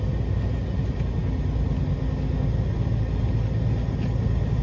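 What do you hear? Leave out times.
Peterbilt 389 big-rig diesel engine running at low speed, heard from inside the cab as a steady low rumble.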